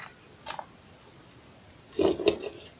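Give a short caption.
A Pyrenean Mastiff puppy being weaned, licking and smacking at a feeding spoon: a scatter of small wet mouth clicks.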